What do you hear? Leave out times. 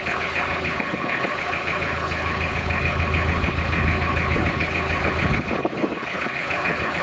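Narrowboat diesel engine running steadily.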